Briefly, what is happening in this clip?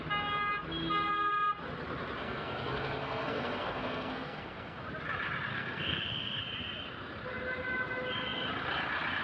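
Busy road traffic of buses and cycle rickshaws with repeated vehicle horns.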